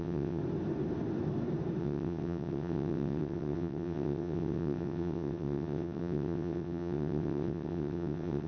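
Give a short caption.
Steady cabin roar of a Boeing 757-200 in flight, its engines and the rushing airflow heard from inside the passenger cabin, with a low, even hum running under it.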